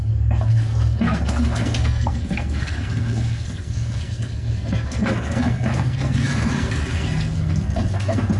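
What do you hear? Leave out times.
Water pouring steadily from a plastic jerry can into the plastic wash tub of a twin tub washing machine, topping up the wash water.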